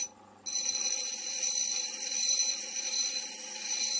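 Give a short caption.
Two-wheel bench grinder grinding a flat metal piece held against a running wheel: a loud, shrill, ringing screech.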